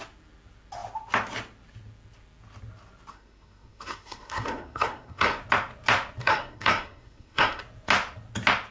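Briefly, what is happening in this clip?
Chef's knife slicing a yellow bell pepper on a plastic chopping board.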